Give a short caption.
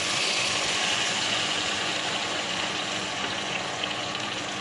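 Chopped onions and tomatoes sizzling in hot oil in a wok.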